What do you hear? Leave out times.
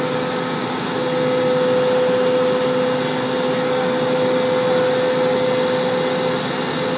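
Steady cabin drone of a T-1 Jayhawk's twin turbofan engines in the climb after takeoff, a loud rush with a steady mid-pitched whine over it.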